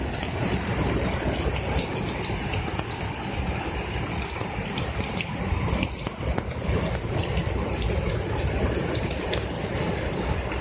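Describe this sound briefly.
Heavy rain pouring down steadily in a storm, with scattered sharp ticks.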